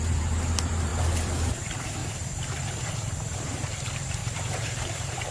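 A low steady rumble that drops off abruptly a little under two seconds in, under faint splashing of feet wading through shallow pond water.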